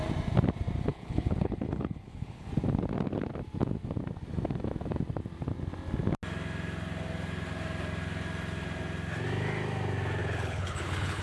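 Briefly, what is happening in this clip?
A vehicle engine running steadily.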